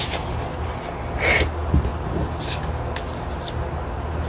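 Paper cards and card stock rustling and sliding as they are picked up and laid on a table, a few soft, brief rustles with the clearest about one and a half seconds in.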